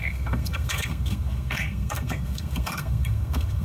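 Hands working among hoses, wiring and connectors in a truck's engine bay: irregular light clicks and rattles of plastic and rubber parts being handled, over a low steady rumble.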